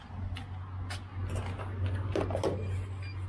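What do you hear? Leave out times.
Refuelling at a petrol pump: scattered clicks and clatter of handling the fuel nozzle and filler.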